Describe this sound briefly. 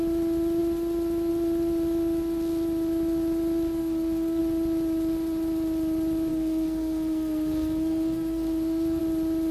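Steady whine with overtones from the Piper PA-38 Tomahawk's engine at low power as the aircraft rolls out along the runway.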